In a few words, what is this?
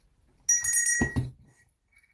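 tablet chime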